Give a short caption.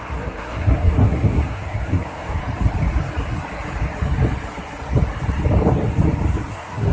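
Waterfall and river rapids rushing in a steady hiss, with wind buffeting the microphone in low rumbling gusts several times.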